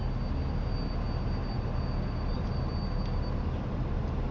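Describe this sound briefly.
Steady drone of an idling diesel fire engine, a constant low rumble under a broad noise.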